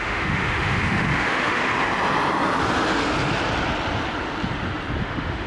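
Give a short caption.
A car passing by.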